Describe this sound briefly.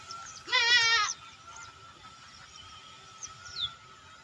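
Bleating livestock.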